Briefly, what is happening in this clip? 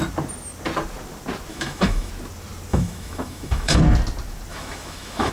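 A person moving about a small room: scattered light knocks and steps.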